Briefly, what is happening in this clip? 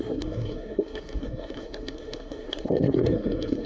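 Underwater reef ambience.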